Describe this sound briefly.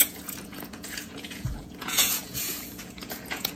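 A person chewing and biting battered fried chicken, with soft scattered crunches and mouth clicks, over a faint steady low hum.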